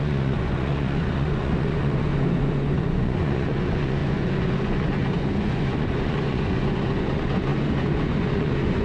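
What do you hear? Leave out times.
Snowmobile engine running steadily at an even cruising speed, heard from the rider's seat.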